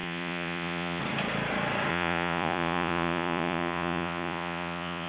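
Two riding lawn mowers racing side by side past close by, their small engines running hard. The engine note grows louder and its pitch shifts as they pass about one and a half to two and a half seconds in, then eases as they move off.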